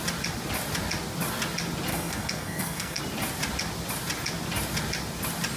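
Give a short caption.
Fritsch Multiline pastry line running.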